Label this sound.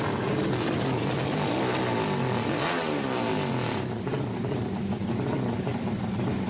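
motorcycle engine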